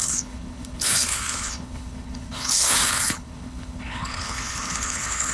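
Thick-tailed barking gecko giving three short raspy barks about a second apart, then a longer, steadier rasping call from about three and a half seconds in. This is its defensive bark when touched.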